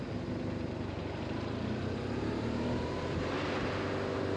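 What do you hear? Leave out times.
BMW R 1150 RS's boxer twin running at a steady road speed under constant wind noise, with several brief louder whooshes.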